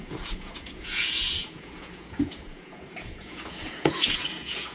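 Kitchen knife cutting raw burbot fillet into bite-sized chunks on a plastic cutting mat: a brief hissing scrape about a second in, then short knocks of the blade meeting the mat about two and a half and four seconds in.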